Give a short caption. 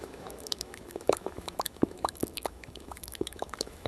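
Irregular crisp clicks and soft taps right at the microphone, the close-up sounds of ASMR makeup application.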